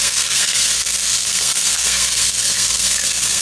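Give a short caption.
Cornmeal-breaded catfish fillets deep-frying in hot oil: a steady, dense crackle and sizzle of bubbling oil, with a few light clicks from the spatula turning the fillets and a low steady hum underneath.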